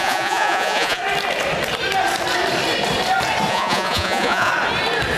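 Gym sound of a basketball game: overlapping voices of players and spectators calling and talking, with a basketball bouncing on the hardwood court.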